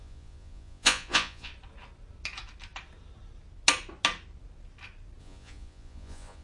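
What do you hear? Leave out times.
A torque wrench and socket on cast-iron main bearing cap bolts making sharp metallic clicks and clinks, irregular and often in pairs, as each bolt's torque is rechecked.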